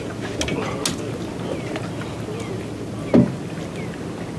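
A sharp knock on the aluminum boat's hull about three seconds in, with a lighter tap about half a second in, over a low steady background noise.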